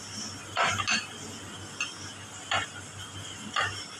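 Kitchen knife cutting bread pieces on a glass plate, the blade clicking sharply against the glass: a quick pair about a second in, then single clicks about a second apart.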